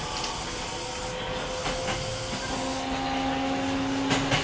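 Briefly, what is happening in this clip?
Osaka Municipal Subway 66 series train's Mitsubishi MAP-184-15V24 GTO VVVF traction inverter (a Hitachi design) whining as the train accelerates. The whine slowly climbs.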